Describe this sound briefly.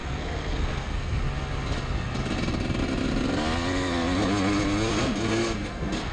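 Vintage dirt bike's engine revving up and down as it is ridden over a dirt motocross course.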